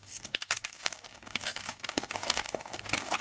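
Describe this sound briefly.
Magic.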